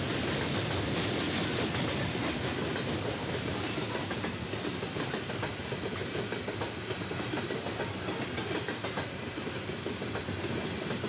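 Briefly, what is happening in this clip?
Loaded Norfolk Southern coal hopper cars rolling steadily past, steel wheels on the rails with a clickety-clack over the rail joints.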